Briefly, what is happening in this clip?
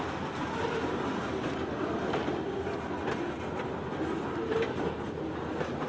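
Freight train of loaded covered hopper cars rolling past, steel wheels clattering over the rail joints in a steady stream of clicks.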